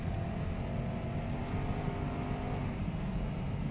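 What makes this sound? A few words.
car engine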